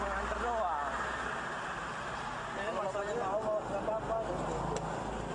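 Truck engine idling with a steady low drone and road traffic, under muffled men's voices talking at the cab window. The drone stops abruptly at the end.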